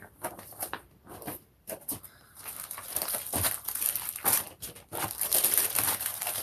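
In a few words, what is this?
plastic sheets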